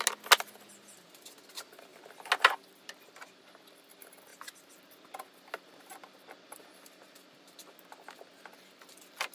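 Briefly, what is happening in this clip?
Plastic scuttle trim and battery access cover being handled and pressed back into place: an irregular string of sharp clicks and knocks.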